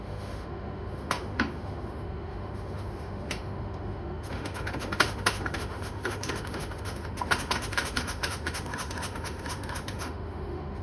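Radish being sliced on a plastic handheld mandoline: a quick run of crisp clicks and scrapes as it is pushed back and forth over the blade, starting about three and a half seconds in and stopping shortly before the end. Before that, a few single knife cuts click on a plastic chopping board, over a steady low hum.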